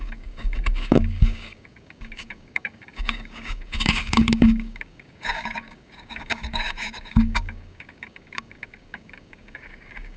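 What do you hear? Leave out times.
European badger nosing and rubbing against the camera, its fur and snout scraping and bumping the housing in irregular bursts of rustling and knocking with quiet gaps between.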